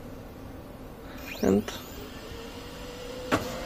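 Brother DCP-1512E laser printer waking up to work: about a second and a half in a short rising whine climbs to a very high pitch as its mechanism spins up, then a faint steady hum sets in and runs on, with one sharp click near the end.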